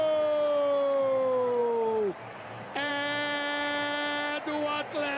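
Brazilian football TV commentator's drawn-out goal cry: one long held shout of "Gol" that sags in pitch and ends about two seconds in. After a breath comes a second long held shout, breaking into excited speech near the end.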